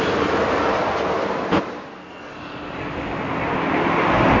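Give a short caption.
Airbus A320neo jet engines (CFM LEAP-1A) at taxi power: a steady rush with a held whine.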